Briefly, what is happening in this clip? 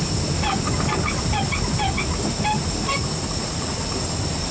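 Two-cylinder steam-driven towing winch running, with a steady hiss of steam over a low rumble.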